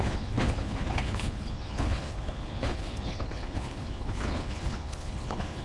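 Soft scattered rustles, scrapes and light taps of hands working potting soil and handling tomato plants in plastic pots, over a steady low hum.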